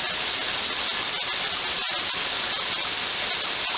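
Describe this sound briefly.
Water pouring from a hose through a glass beaker into a running ultrasonic cleaning tank: a steady high hiss of rushing, splashing water and ultrasonic agitation.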